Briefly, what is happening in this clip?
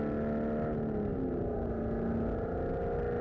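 Supercharged 6.2-litre LT4 V8 of a Chevrolet Camaro ZL1 with Kooks long-tube headers and an AWE exhaust, under throttle: revs climbing and falling several times as it accelerates through the gears.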